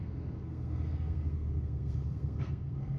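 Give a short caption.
Mercedes-Benz 1620 truck's diesel engine running under way, heard from inside the cab as a steady low hum, with a few short clicks.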